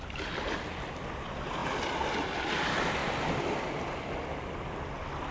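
Sea waves washing against shore rocks, with wind rumbling on the microphone; the surge builds to its loudest around the middle and then eases.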